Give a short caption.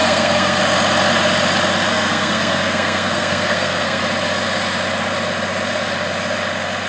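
Allis-Chalmers 8550's turbocharged 731 cubic inch diesel engine working steadily under load as the tractor pulls a tandem disk through the soil.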